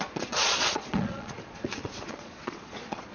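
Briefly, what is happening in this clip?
Tennis being played on a hard court: sharp knocks of racket on ball and the ball bouncing.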